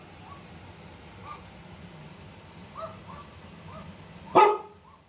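A dog barking repeatedly in short barks, played from a dog-barking video through a laptop speaker. About four and a half seconds in comes one much louder, fuller bark.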